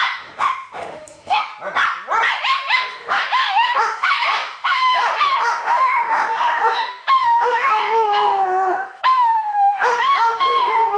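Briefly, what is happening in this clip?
A Weimaraner and a Chihuahua howling together.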